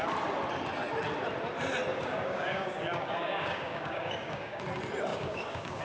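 Small juggling balls dropping and bouncing on a sports hall floor, amid overlapping chatter of several people in an echoing hall.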